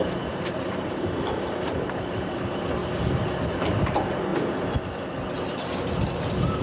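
Net hauler and engine of a gill-net fishing boat running steadily while the net comes aboard over the hauler drum, with a few short knocks and clicks.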